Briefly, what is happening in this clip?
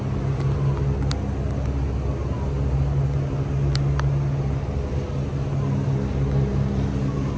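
A boat's engine runs steadily under way with a constant low hum, and a few faint clicks sound over it.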